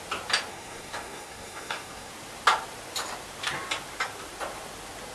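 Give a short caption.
Ratchet wrench clicking as it works the engine mounting bolt: irregular sharp clicks, sometimes in quick runs of three or four, with pauses between strokes.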